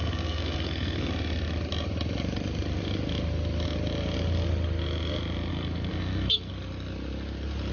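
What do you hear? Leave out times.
Motorcycle engines running as a group of bikes rides together.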